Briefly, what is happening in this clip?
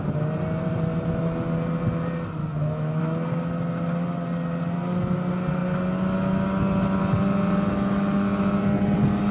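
Snowmobile engine running at trail-cruising speed, heard from the rider's seat.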